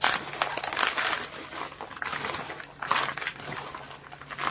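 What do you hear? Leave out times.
Orchid potting mix of bark and expanded clay pebbles rustling and rattling in a plastic bowl as hands stir it, with crinkling of a plastic substrate bag. The sound is a string of irregular scrapes and rustles.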